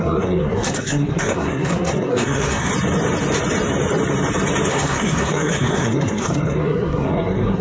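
Seven Bank ATM's banknote slot drawing in and counting a note: a few short clicks about a half to two and a half seconds in, over a steady mechanical hum.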